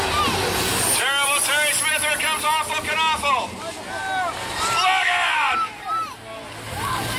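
School buses racing, their engines rumbling low at the start and again near the end, under a loud, fast, excited voice that rises and falls in pitch.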